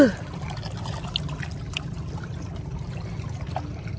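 Shallow sea water trickling and lapping softly around people standing in it, with faint small splashes. A brief drawn-out vocal cry opens it and is the loudest sound.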